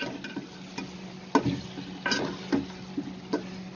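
Spatula scraping and stirring chicken pieces, potatoes and spice powders in a metal pot, in a few short irregular strokes over a soft frying sizzle.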